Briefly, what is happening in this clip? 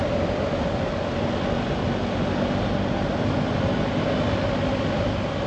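An engine running steadily with a constant hum.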